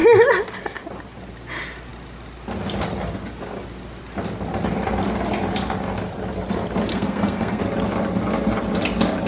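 Watery coolant draining from a BMW E46 engine's disconnected lower hose and splashing into a plastic drain pan. It begins about two and a half seconds in as a steady pour with small patters and gets heavier a couple of seconds later.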